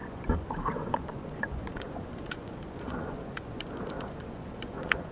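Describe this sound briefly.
Underwater sound picked up by a speargun-mounted camera.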